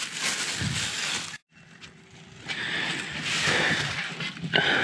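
Thin plastic carrier bag rustling as trash is handled and dropped into it. The sound cuts out abruptly about one and a half seconds in, then the rustling picks up again.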